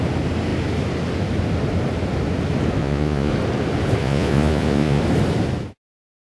Wind at Ocean shore.
This is the sound of wind at the ocean shore. Recorded in stereo with a Sony PCM-D100.
ocean, Sony-PCM-D100, wind, seaside, beach, wave, coast, water, field-recording, coastal, shore, sea, surf, windy